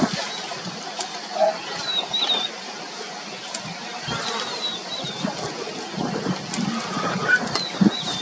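Lions feeding on a buffalo carcass: soft scattered crunching, clicking and tearing sounds. A bird repeats a short high warbling phrase three times, and a short knock comes near the end.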